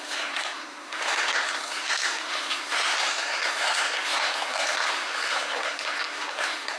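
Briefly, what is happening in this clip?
Paper rustling and shuffling as loose sheets, booklets and plastic document sleeves are handled and laid down, in irregular crackles, over a faint steady hum.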